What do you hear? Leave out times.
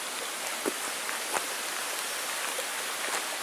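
Mountain stream rushing over rocks in small cascades.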